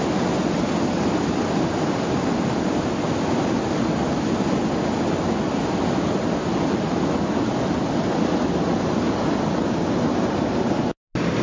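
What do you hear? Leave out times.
Water pouring over a reservoir dam's overflow weir and crashing into the pool below: a loud, steady rushing.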